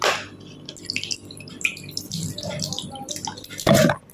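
Water splashing and dripping into a washbasin as hands are wetted at the sink, in small scattered splashes with one louder splash about three and a half seconds in.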